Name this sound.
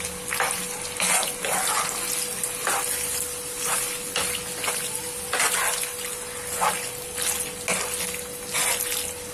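stirring pan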